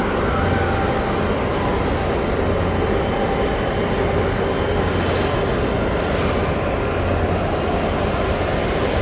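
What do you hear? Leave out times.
Steady low rumble of a passing container ship's engine and propulsion, unchanging throughout.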